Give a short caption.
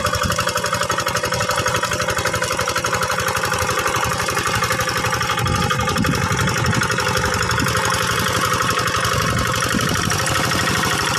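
Quick G600 hand tractor's single-cylinder diesel engine running steadily under load while tilling, growing louder as it comes closer.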